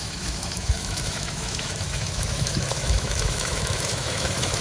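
Okra and tomato masala sizzling quietly in a pan over a wood fire, a steady hiss with faint crackles over a low rumble.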